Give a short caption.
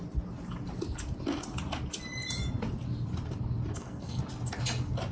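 Close-up eating sounds of people eating biryani with their hands: wet chewing, lip smacking and mouth clicks scattered throughout, over a low steady hum.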